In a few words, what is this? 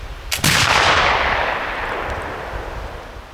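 rifle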